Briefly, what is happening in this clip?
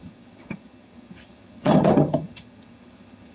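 Scattered light clicks and taps from handling a wet, paint-covered canvas and a paint stick on a plastic-covered table.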